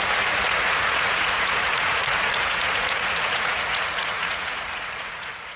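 Crowd applause, a dense patter of many claps, fading out steadily towards the end.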